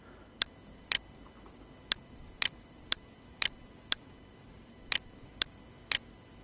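Sharp clicks at an even pace of about two a second, with a few beats skipped, over a faint steady hiss.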